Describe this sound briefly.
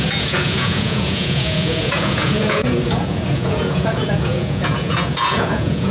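Food sizzling on a teppanyaki hot plate, with metal spatulas clinking and tapping on the griddle.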